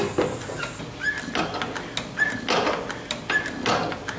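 Homemade mechanical throttle linkage worked through its travel by a foot pedal, pressed and released about once a second. Each stroke gives a short squeak and a few metal clicks from the pedal, rods and levers.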